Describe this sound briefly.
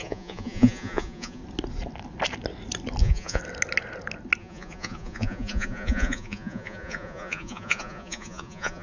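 Close-miked ASMR mouth sounds: many quick, wet clicks and smacks from lips and tongue.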